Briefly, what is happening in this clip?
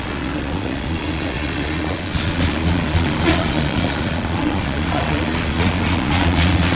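Freight train cars rolling past close by: a steady rumble of steel wheels on the rails.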